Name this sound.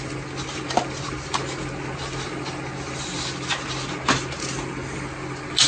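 clicks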